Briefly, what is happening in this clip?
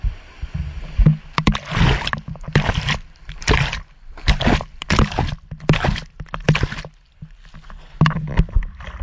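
Seawater splashing and rushing around a surfer paddling a surfboard, heard from a wrist-mounted camera: a run of quick splashes from hand strokes.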